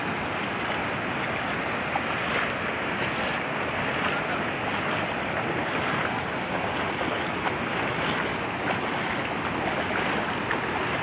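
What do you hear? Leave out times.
Steady rushing of muddy floodwater streaming across a flooded road, with wind on the microphone adding scattered short crackles.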